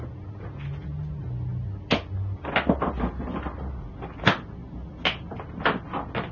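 Irregular clicks and knocks of cables and a hand tool being handled in a metal rack-mount enclosure on a workbench, with two sharper knocks along the way.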